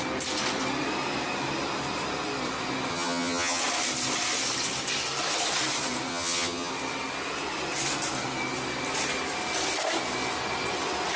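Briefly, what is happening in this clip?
A few scattered clicks and crinkles.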